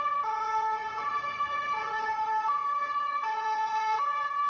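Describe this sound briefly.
Two-tone emergency sirens: a police car's siren alternating between two high notes.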